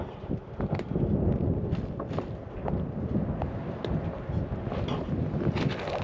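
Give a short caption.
Wind buffeting the microphone in a 15 to 18 mile-an-hour wind, with scattered rustles and clicks from handling at a snare in dry grass and brush.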